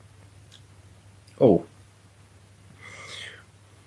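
Mostly quiet room with a faint low hum; a man says a short "Oh" about one and a half seconds in, and near the end comes a faint breathy, whisper-like sound.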